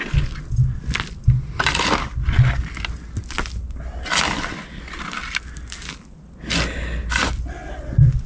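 Spade cutting and scraping into stony, gravelly hill soil, a sharp crunch about once a second at an uneven pace.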